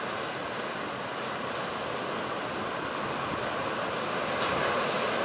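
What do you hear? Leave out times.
Ocean surf at a beach break: waves breaking and whitewater rushing in a steady noise.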